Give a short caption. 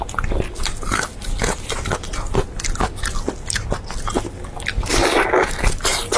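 Close-miked eating of spiced crab: biting, chewing and crunching through shell and meat, with many sharp cracks and clicks.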